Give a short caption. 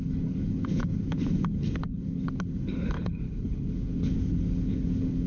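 A machine running steadily with a low drone and a few held hum tones, with scattered short clicks and knocks over it.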